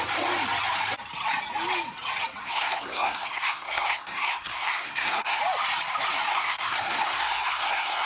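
Many cowbells tied to the bodies of carnival devils clanking together as they walk and run, a dense metallic jangling clatter, with people's voices shouting over it.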